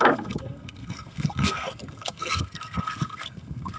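Sea water lapping and splashing against the hull of a small outrigger boat, in short irregular splashes.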